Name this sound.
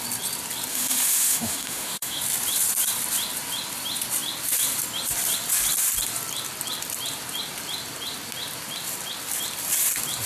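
rustling leaves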